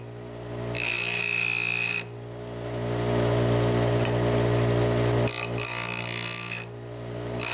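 Bench grinder running steadily with a low motor hum, while a steel jack plane iron is pressed to the wheel in three short passes of about a second each, each one a high grinding hiss. Between passes only the motor hum remains. The passes are grinding a cambered bevel on the blade.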